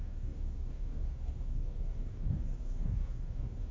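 Steady low rumble inside a Jeep's cabin, its engine idling while stopped, with a few faint soft taps.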